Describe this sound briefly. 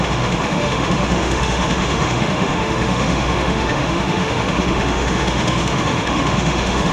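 Diesel locomotive engine idling steadily close by, with a low pulsing throb.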